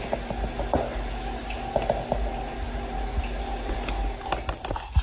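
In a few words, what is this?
measuring cup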